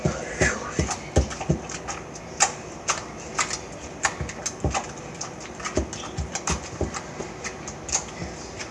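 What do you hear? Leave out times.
Fingers of two people poking and pressing sticky slime on a kitchen countertop.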